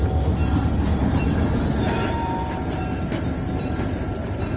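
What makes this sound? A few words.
locomotive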